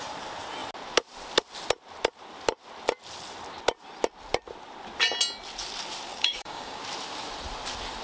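A knife chopping green stalks on a wooden board: sharp knocks, about three a second, that stop after a few seconds, over a steady rush of stream water. Two brief ringing clinks follow.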